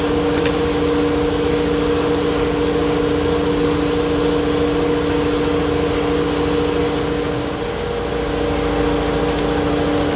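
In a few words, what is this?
grinder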